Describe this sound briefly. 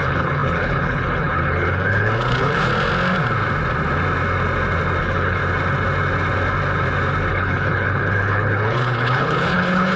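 Midget race car's engine heard from the cockpit, running steadily at slow pace speed.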